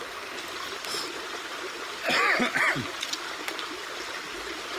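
A man clears his throat with a short, harsh cough a little over two seconds in, over a steady rushing background.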